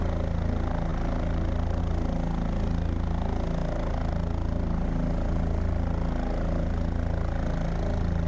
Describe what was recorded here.
helicopter leaving Vasaknos' manor